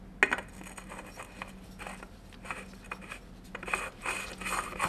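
New oil filter being screwed onto a Yamaha Tenere 700 engine by hand: a sharp click about half a second in, then irregular scraping and rubbing of hand on the metal filter can as it is turned, busier near the end.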